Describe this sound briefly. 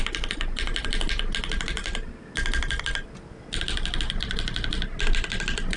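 Typing on a JKDK Shark60 mechanical keyboard fitted with TTC Gold Pink 37g linear switches and GMK Merlin keycaps: quick runs of key presses.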